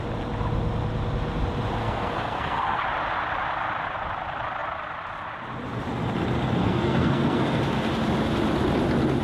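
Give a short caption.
Tatra truck driving on a wet skid pad: engine running under a noisy wash of tyres and water.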